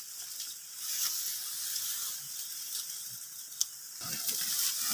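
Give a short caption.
Dry hill rice stalks and leaves rustling in swells as the ripe panicles are cut and gathered by hand, with a couple of sharp clicks from the cutting.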